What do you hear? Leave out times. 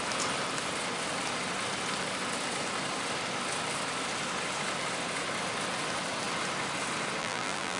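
Steady rain falling in a thunderstorm, an even hiss.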